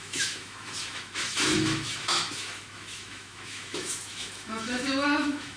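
Indistinct household sounds: a few knocks and a louder thud about one and a half seconds in, with a sharp click just after, then a short stretch of a person's voice near the end.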